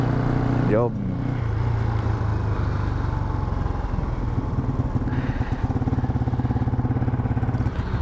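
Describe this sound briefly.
Yamaha LC135 moped's single-cylinder engine running as the bike rides slowly in traffic, with wind and road noise on the microphone.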